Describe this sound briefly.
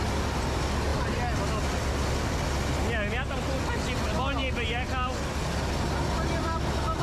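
Massey Ferguson 86 combine harvester running steadily under load while harvesting, heard from inside its cab: a constant loud, deep engine and machinery drone that never changes over the whole stretch.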